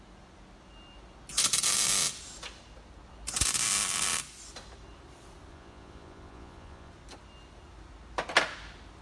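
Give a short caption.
Electric arc welder tacking steel plate into a square-tube bed mount.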